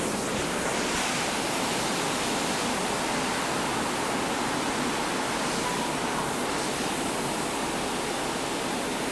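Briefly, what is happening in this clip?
Shelled corn pouring in a heavy stream from the opened gate of an overhead holding bin into a semi truck's grain trailer.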